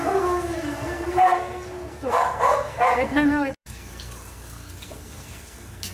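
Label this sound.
stove igniter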